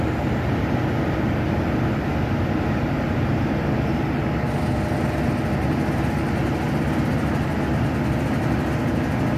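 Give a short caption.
Machinery running steadily: a continuous engine-like drone that holds the same pitch and level throughout.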